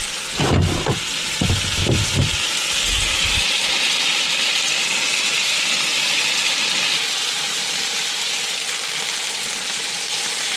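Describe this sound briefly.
Steaks sizzling as they fry in a skillet, a steady hiss.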